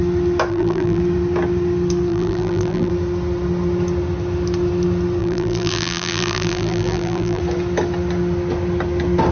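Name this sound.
frying food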